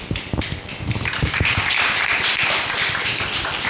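Footsteps and a few soft thumps on a stage as two people sit down in wooden director's chairs, with some scattered rustling and tapping.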